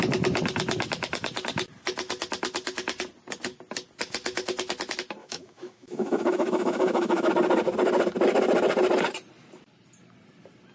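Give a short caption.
Wooden mallet knocking on wooden stool parts.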